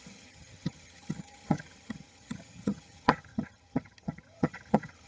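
A wooden pestle pounding garlic cloves on a wooden cutting board. It makes a series of sharp knocks, a little over two a second, coming closer together in the second half.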